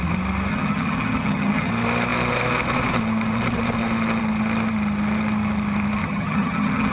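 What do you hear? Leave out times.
Sport quad (ATV) engine running under throttle while ridden through sand dunes, heard close up. Its pitch holds steady for stretches and rises and falls as the throttle is worked.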